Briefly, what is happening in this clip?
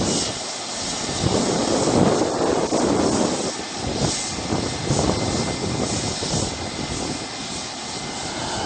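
McDonnell Douglas MD-80-series jet with rear-mounted Pratt & Whitney JT8D turbofans.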